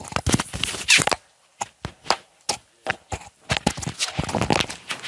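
Scattered footsteps and light knocks, with bursts of rustling as bedding and clothes are handled; the loudest rustle comes near the end.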